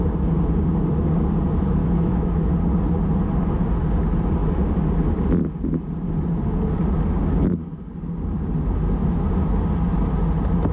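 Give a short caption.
Wind rushing over an action camera's microphone on a bicycle moving at about 45 km/h.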